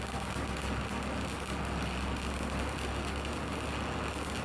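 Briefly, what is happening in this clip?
Electric arc welding on a vertical joint.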